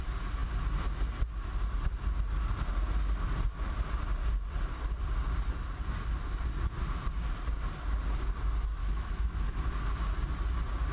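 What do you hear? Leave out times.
Strong wind rumbling on an action camera's microphone as a windsurfer sails at speed in a force 4-5 breeze, with water rushing under the board and a steady hum running through it.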